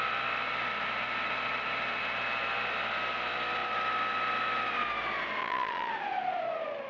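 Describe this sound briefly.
Car alternator converted into an e-bike motor, driving a toothed-belt reduction pulley.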